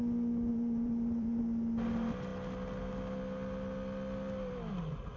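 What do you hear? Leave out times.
Suzuki GSX-R750's inline-four engine running at a steady cruising pitch on the move.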